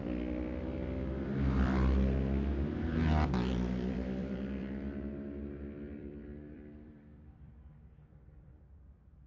Jacksons Ln, Scarborough, UK - olivers mount road racing 2021 ...
bob smith spring cup ... twins group B qualifying ... luhd pm-01 mics to zoom h5 ...
22 May